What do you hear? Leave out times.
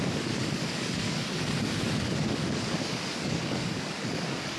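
Storm-surge waves breaking heavily and rushing up the beach in a steady wash of surf.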